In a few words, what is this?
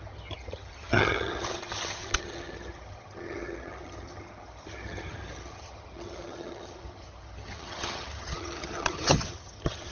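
footsteps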